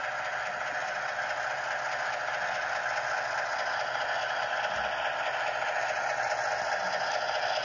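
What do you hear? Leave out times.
HO-scale Bachmann GE ES44AC diesel locomotive's DCC sound decoder playing a running diesel engine through its small onboard speaker, thin and without low bass.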